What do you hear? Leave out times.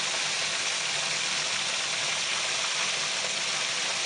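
Chicken pieces frying in hot oil in a pot, a steady sizzle throughout.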